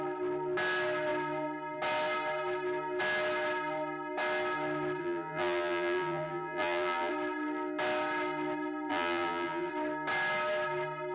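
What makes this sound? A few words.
church bell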